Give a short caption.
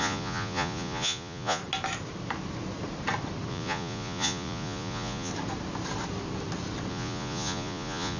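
Small metal tool clicking and scraping against the parts of a Kodak Retina II camera as a retaining ring is done up loosely.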